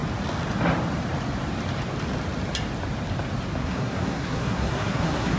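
Cats chewing raw chicken from steel plates, with a few short clicks, over a steady hiss.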